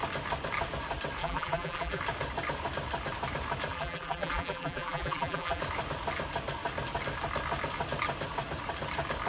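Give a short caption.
Jensen 75 live-steam toy engine running at speed on a good head of steam, with the belt-driven miniature workshop machines it powers. Together they make a steady, rapid mechanical clatter.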